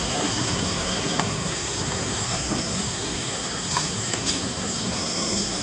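Crickets and other night insects chirring steadily, with a couple of faint clicks about three and a half seconds in.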